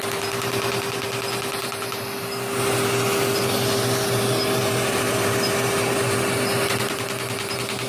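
Er:YAG resurfacing laser firing on facial skin: a fast, even train of snapping clicks that stops about two seconds in and starts again near the end. Under it runs the steady hum and rush of air of the laser equipment, louder in the middle.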